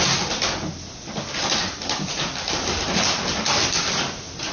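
Audience laughing in a few irregular bursts.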